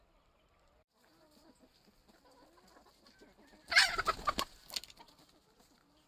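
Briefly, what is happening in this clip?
Farmyard chickens clucking as they feed.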